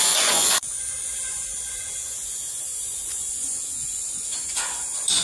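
A loud, steady machine buzz with a high whine that cuts off suddenly about half a second in. Then a quiet background with a faint high whine, and a sharp knock near the end.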